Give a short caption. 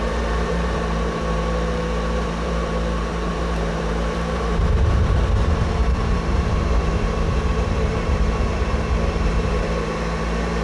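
Small desktop evaporative air cooler's fan running at its strongest speed: a steady motor hum with paper strips fluttering in the airflow. Irregular low rumbling comes and goes, with a few light clicks.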